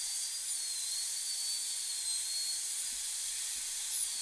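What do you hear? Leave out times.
High-speed dental handpiece whining over a steady spray hiss, its pitch dipping and rising again and again as the chamfer bur bites into the tooth and lets off, cutting down the tooth for a crown preparation.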